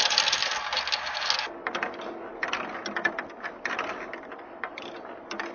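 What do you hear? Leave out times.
Small balls rolling and clattering through plastic marble-run tracks and paddle wheels: a dense, continuous run of clicks and rattles.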